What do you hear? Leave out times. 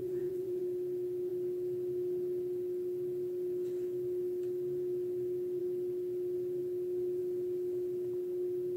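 A steady single-pitch hum that never changes.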